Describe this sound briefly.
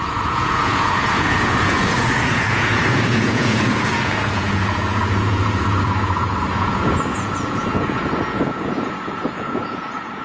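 Stadler Flirt electric multiple unit approaching and passing on the main line.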